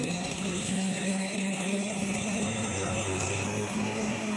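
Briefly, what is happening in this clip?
Diesel engines of heavy logging machinery, an excavator with a bulldozer close by, running under load as the log is handled.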